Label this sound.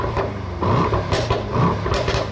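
car engine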